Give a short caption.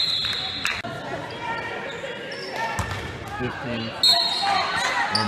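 Basketball being dribbled and bouncing on a hardwood gym floor, with short high squeaks several times, typical of sneakers on the court. Voices of players and spectators echo in the large hall.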